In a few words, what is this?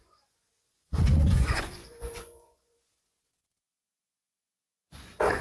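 dart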